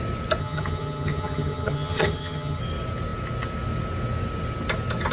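Small clicks and knocks of plastic and metal mower parts being handled and fitted during hand assembly of a push mower. There is one sharp click about one and a half seconds in and a short cluster of clicks near the end.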